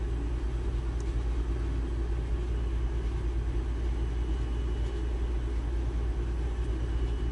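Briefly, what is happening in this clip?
Steady low background hum with a light hiss, unchanging throughout; no distinct event.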